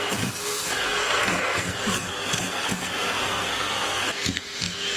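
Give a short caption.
Vacuum cleaner running steadily with its hose nozzle held against a cat, with irregular short knocks and rustles over the hiss.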